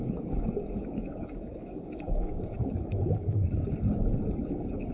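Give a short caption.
Scuba regulator breathing heard underwater.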